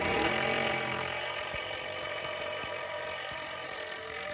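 Cordless drill motor running steadily, driving a screw into framing lumber for about four and a half seconds, then cut off.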